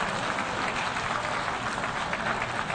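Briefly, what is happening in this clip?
Audience applauding.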